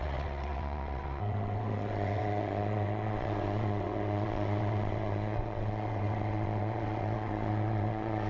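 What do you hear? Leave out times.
Two-stroke outboard motor on an inflatable dinghy running under way.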